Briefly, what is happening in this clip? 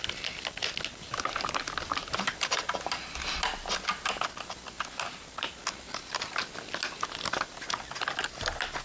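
Hands handling a studio monitor's amplifier circuit board and aluminium heatsink bracket while working it loose: irregular small clicks, taps and rattles.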